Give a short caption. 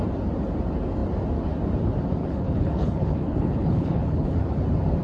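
Steady low rumble inside the carriage of an electric commuter train running at speed.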